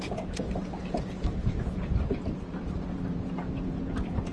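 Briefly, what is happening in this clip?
Bow-mounted electric trolling motor humming steadily.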